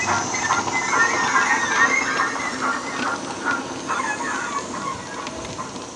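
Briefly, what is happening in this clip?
Sound-fitted model USA tank locomotive's Loksound DCC decoder playing steam exhaust chuffs in a steady beat through its small speaker, with a hiss, growing fainter as the loco runs away with its coaches.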